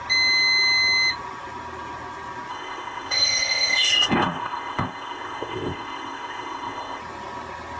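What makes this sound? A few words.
heat press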